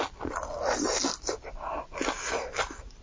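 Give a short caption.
Close-up biting, crunching and chewing of fried, crumb-coated cheese balls.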